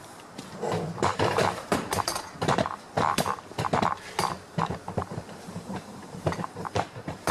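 A run of irregular clicks, knocks and light clatter, starting about half a second in and stopping just before the end.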